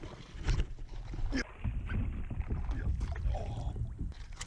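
Knocks and bumps on a fishing kayak, with a loud low rumble of handling close to the microphone.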